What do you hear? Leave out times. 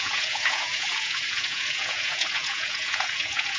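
Battered chicken pieces deep-frying in hot oil in a wok: a steady crackling sizzle with small pops.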